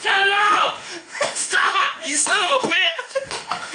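Three sharp smacks about a second apart as a long padded bat strikes a person, over loud shouting and laughing voices.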